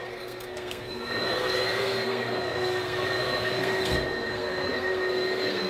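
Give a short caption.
Electric fan-type motor, like a vacuum cleaner or blower, running with a steady whine over a rush of air.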